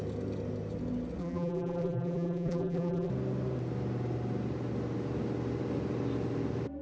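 Piston engine and propeller of a single-engine light aircraft at full power during the takeoff roll and lift-off, heard from inside the cabin. The engine note steps up about a second in, and the sound cuts off suddenly near the end.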